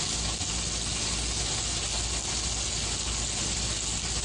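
Burger meat frying in a pan, giving a steady sizzle.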